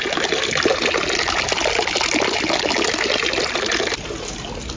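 A thin stream of water pouring from a wooden fountain spout and splashing steadily into a full wooden trough. It cuts off suddenly about four seconds in.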